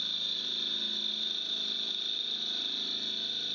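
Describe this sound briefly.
CNC mill spindle turning a burl-wood ring blank while a boring bar cuts its inner bore: a steady machine run with a constant high whine.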